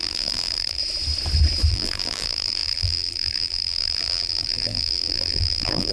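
A steady high-pitched insect drone, with a few dull low thuds and a sharp click around two seconds in as a hand peat auger is worked down into wet peat soil.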